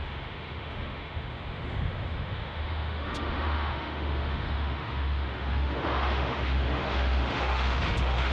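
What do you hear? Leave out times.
Boeing 757 jet engines running as the airliner taxis.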